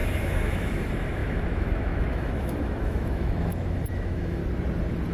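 Escalator running: a steady low mechanical rumble with a constant hum, and a few faint clicks about two and a half to three and a half seconds in.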